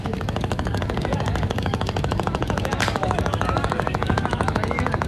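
Motorboat engine running with a fast, even putter. A single sharp crack comes about two and a half seconds in.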